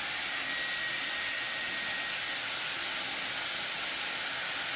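Dyson Airwrap hair styler blowing air steadily through its curling barrel, with a faint high whine in the first half. It starts abruptly and cuts off near the end.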